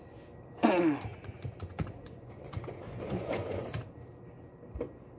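Computer keyboard typing: scattered key clicks over a steady low hum. About half a second in, a brief, loud falling pitched sound cuts in.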